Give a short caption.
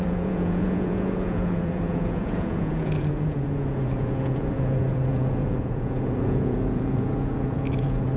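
Turbocharged Toyota MR-S 1.8-litre four-cylinder engine running hard on track, heard from inside the cabin.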